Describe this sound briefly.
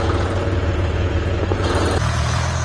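Tractor engine running steadily while pulling a plough through the soil.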